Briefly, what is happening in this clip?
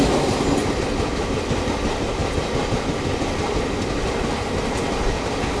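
Indian Railways ICF passenger coach running along the track: a continuous wheel-on-rail rumble with a steady low hum and a few clacks.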